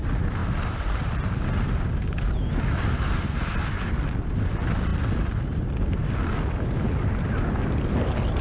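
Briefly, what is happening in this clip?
Wind buffeting a GoPro Hero 5 Session's microphone as a skier runs down a groomed piste at speed, a steady rumble, with the hiss of skis on the snow.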